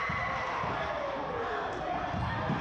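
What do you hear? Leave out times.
Basketball game sounds in a gym: a basketball being dribbled on the hardwood court, mixed with short squeaks and voices from players and spectators.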